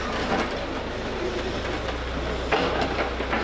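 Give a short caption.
Excavator engine running steadily while the steel bucket digs and scrapes through soil and broken paving, with a few sharp clanks.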